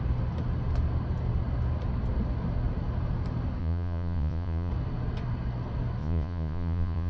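Steady low rumble with a hum, with a few faint ticks.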